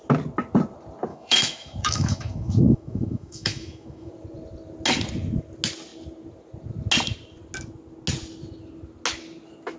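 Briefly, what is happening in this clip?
Hammer striking a hand chisel into Indiana limestone: irregular sharp strikes, some with a high metallic ring, coming in short runs with pauses between. A steady low hum runs behind them.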